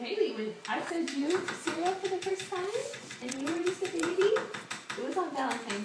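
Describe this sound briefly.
A young child's voice babbling without words, rising and falling in pitch.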